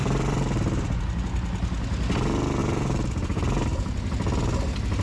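Honda Recon 250 ATV's single-cylinder four-stroke engine running steadily at low revs.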